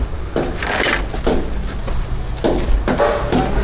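Irregular knocks and taps of hand work on a concrete and hollow-block house under construction, a few a second at uneven spacing.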